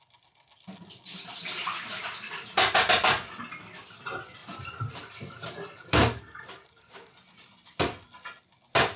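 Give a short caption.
Clatter of things being handled at a kitchen sink.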